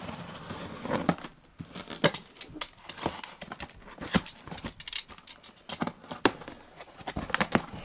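Utility knife slitting the packing tape along the seam of a cardboard box, then the cardboard flaps being pulled open. Scattered knocks and rustles of cardboard.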